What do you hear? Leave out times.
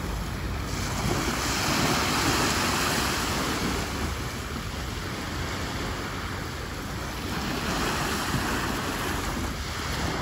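Small surf waves washing onto a sandy beach.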